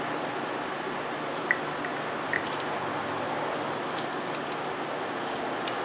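Scattered light clicks and taps as the glow plug wiring harness and its plastic connectors are handled and pulled up on a 1.9 turbo diesel engine, over a steady background hiss.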